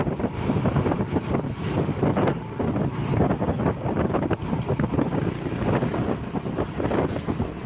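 Wind buffeting the microphone of a motorcycle on the move, with the bike's small single-cylinder engine running underneath.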